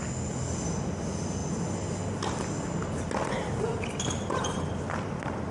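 Tennis ball strikes in a doubles rally: four sharp pops over the second half, the loudest a little over three seconds in, over a low background of crowd and court.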